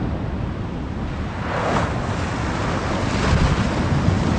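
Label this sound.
sea waves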